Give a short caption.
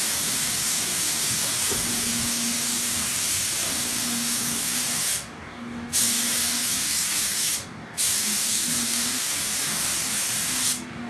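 Air spray gun hissing as it sprays clear top coat onto oak kitchen cabinets, triggered on and off.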